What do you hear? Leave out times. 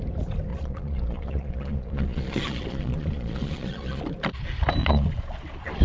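Wind buffeting the microphone and small waves lapping against the hull of a small boat.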